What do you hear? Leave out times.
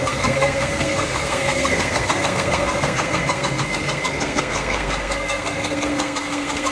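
Tri-ang OO-gauge model trains running: a steady electric-motor whine with a fast, regular clicking of wheels and mechanism.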